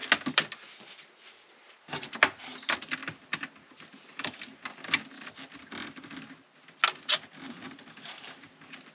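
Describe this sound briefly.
Hands handling the cords and fittings on top of a plastic sink-pump basin: irregular clicks, taps and scraping, with no pump running.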